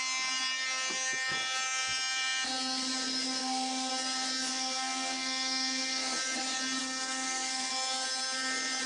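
Oscillating multi-tool with a triangular sanding pad running steadily, grinding the fibreglass on the underside of a boat's deck around a hole to key it for laminating. The hum grows fuller and steadier about two and a half seconds in.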